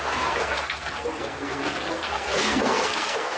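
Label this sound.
water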